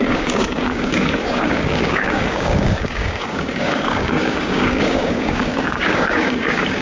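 Mountain bike rolling over a dirt and gravel trail: tyre crunch and irregular rattles and knocks from the bike, with wind on the microphone.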